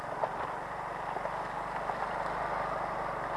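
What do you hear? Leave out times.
Motorcycle engine running quietly at low revs.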